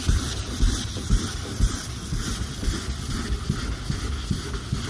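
Sanding block wet-sanding the painted body panel of a 1996 Cadillac Fleetwood lowrider, the paper swishing steadily over soapy-water-lubricated paint, with light irregular knocks from the block and hands.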